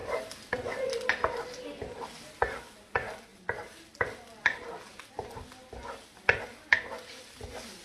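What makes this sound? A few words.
spatula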